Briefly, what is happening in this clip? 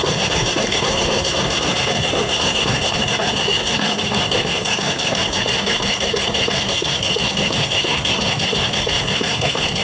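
Vertical single-cylinder live steam engine running steadily on boiler steam: a fast, even beat of exhaust chuffs over a continuous steam hiss.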